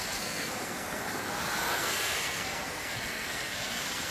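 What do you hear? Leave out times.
Small sea waves washing in over rocks and onto a pebble shore.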